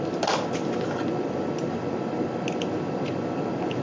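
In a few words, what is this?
pliers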